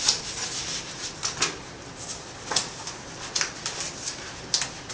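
Rolled poster being slid into a cardboard carrying tube: scattered light rustles, scrapes and soft knocks, about half a dozen short ones.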